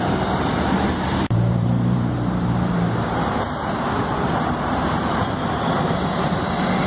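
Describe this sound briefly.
Busy city street traffic: city buses, cars and motorcycles driving past with engines running and tyres on the road, a steady mass of traffic noise.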